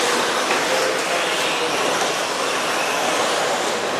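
RC stadium trucks racing around the track: a steady, dense whirring of their motors and drivetrains, with no single event standing out.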